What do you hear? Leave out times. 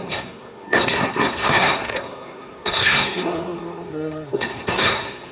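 Stainless steel drinking tumblers clinking and clattering against each other and the table as they are set down and arranged: a string of sharp metal knocks, each with a short ring.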